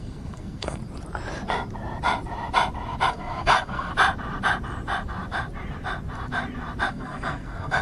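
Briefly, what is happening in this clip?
A dog lapping water.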